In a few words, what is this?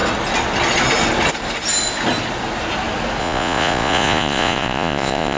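tram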